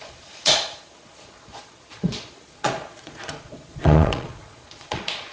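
A handful of irregular knocks and thumps, the loudest a heavy thump about three and a half seconds in.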